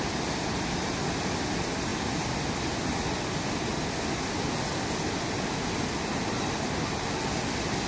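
Large river waterfall, white water pouring over the drop in a steady, even rush of noise.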